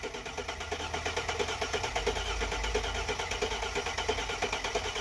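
A 2001 Mercedes C320's 3.2-litre V6 is cranked over on the starter at a steady, rapid rhythmic pulse without firing. It won't catch because its crankshaft position sensor has been left unplugged.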